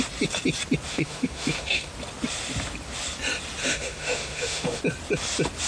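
A man laughing in short, rapid pulses, about three or four a second at first, fainter in the middle, with a few louder pulses near the end.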